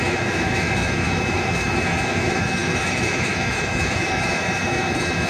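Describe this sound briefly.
A steady mechanical hum with several steady tones in it, unchanging in level throughout.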